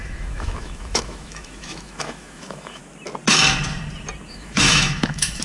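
Two loud crashes of junk being knocked off a scrap pile, about a second and a half apart, each trailing off in a rattle, after a few light clicks.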